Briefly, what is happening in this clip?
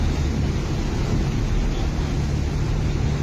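Steady noise of a rainstorm: heavy rain with wind buffeting the microphone, even throughout with no distinct events.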